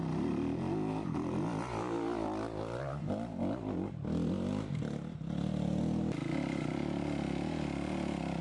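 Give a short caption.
Enduro dirt bike engines revving up and down again and again.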